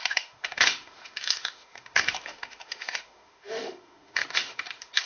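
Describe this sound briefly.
Small metal magnetic balls clicking and snapping against one another as they are pressed into rows and slabs by hand, in quick irregular clicks.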